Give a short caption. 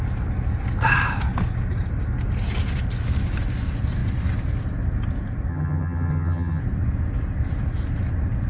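Steady low rumble inside a parked car, with paper bag rustling and light wrapper clicks as food is handled.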